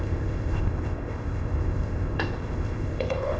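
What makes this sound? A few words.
pan stirring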